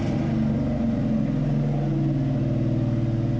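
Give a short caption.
Car engine idling steadily, its exhaust note even and unchanging.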